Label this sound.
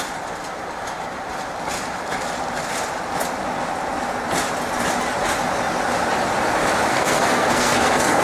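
diesel train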